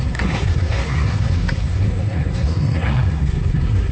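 Outdoor ambience: a steady high-pitched insect drone, a bird's short rising chirp twice, and soft splashing of water as a man wades chest-deep through it.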